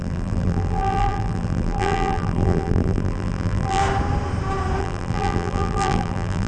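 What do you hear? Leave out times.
Diesel pile-driving hammer driving a pile into the wharf.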